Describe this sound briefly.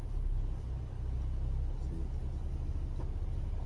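Car driving along with a steady low rumble of engine and road noise.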